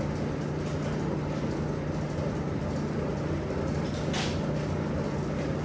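Steady low machine hum, with two short rushing noises about four and five and a half seconds in.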